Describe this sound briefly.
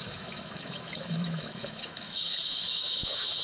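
Scuba diver breathing through a regulator underwater: a short hissing inhalation through the demand valve.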